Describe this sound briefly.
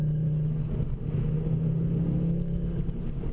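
Ford Focus RS MkII's turbocharged 2.5-litre five-cylinder engine, fitted with a Milltek exhaust, pulling through a run of bends, heard from inside the cabin. The engine note rises and falls steadily with the throttle.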